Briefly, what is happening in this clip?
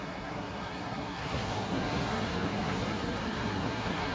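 Sea waves washing onto a beach.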